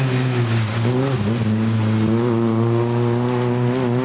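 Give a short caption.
Suzuki Swift GTi MK1's 1.3-litre twin-cam four-cylinder engine driven hard at racing revs, its pitch climbing and falling over and over as the throttle is opened and closed, with several sharp drops in between.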